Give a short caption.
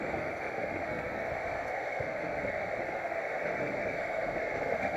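Wind rushing over a helmet-mounted camera's microphone while riding a road bike at speed: a steady rushing hiss with uneven low buffeting.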